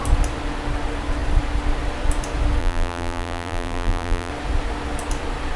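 Computer mouse clicking: a few faint pairs of quick clicks spread through, over a low steady hum.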